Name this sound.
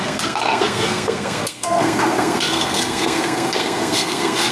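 frying oil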